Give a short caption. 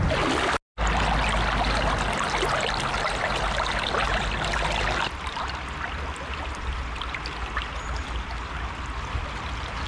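Kayak paddle strokes on a river, with water splashing, trickling and gurgling around the blades and hull over a low steady rumble.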